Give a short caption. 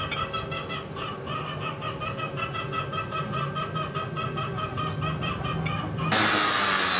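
Abrasive cut-off saw cutting a flat steel bar.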